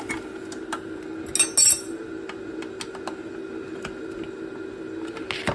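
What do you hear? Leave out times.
Small metal parts and tools handled on a workbench.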